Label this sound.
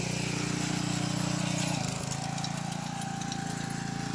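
aerator engine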